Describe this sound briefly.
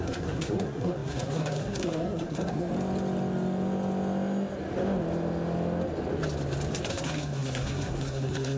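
Rally car engine driven hard on a gravel stage, its pitch climbing through the gears and dropping sharply on lifts and downshifts several times. A few brief bursts of loud hiss break in over it.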